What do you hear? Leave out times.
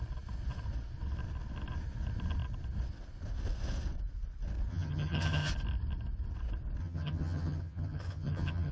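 Wind buffeting the microphone with a deep rumble, over surf washing and breaking among shoreline rocks.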